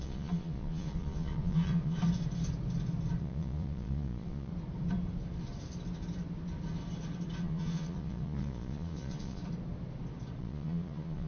Hřbitov, Václavice, Provodov-Šonov, Czechia - Zvuk z vnitřku plechové konve před kostelem
Dějiště sněmu v r. 1068 a bitvy v r. 1866. Důležitá krajinná dominanta. Filiální kostel svatého Václava na Dobeníně / Václavicích. Od roku 1259 kostel označen jako farní, raně gotická stavba s klenutým presbytářem, kružbovými okny presbytáře a sanktuářem. V 16. století opodál kostelíka vznikla rustikální zvonice goticko-renesančního vzhledu. Na přelomu 18. a 19. století zřízena dřevěná kruchta, pravděpodobně v té době přestaveny i předsíň a sakristie a dnešní krov. Poté byl ohrazen hřbitov. Nahrávka ze zavěšené konve na zalévání květin na hrobech. poměrně silný vítr je slyšet v okolních stromech.
Severovýchod, Česko, 1 August